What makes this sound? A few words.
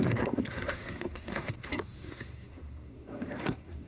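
marker writing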